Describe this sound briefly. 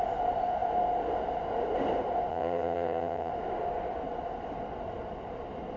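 683 series electric limited express train running at speed, heard from inside the passenger car: steady running noise of wheels and train.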